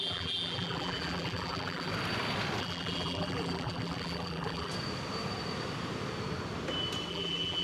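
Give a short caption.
Busy street traffic running steadily, with short vehicle horn toots several times along the way.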